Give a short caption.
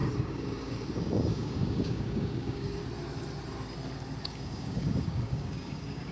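Hitachi EX200 excavator's diesel engine running steadily outdoors.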